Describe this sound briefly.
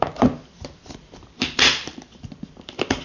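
Glass food-storage container and its snap-lock plastic lid being handled: a series of sharp clicks and knocks.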